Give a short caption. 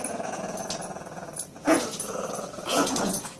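A pug and a Brittany spaniel growling while they play tug of war over a plush toy.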